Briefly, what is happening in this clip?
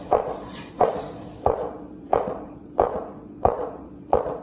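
Cleaver chopping rolled, floured noodle dough on a wooden cutting board.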